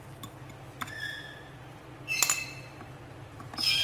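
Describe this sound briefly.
Steel spoon clinking and scraping against a glass bowl and a plastic food-processor bowl as soaked bread is scooped across, about six sharp clinks, a few with a short glassy ring. A steady low hum runs underneath.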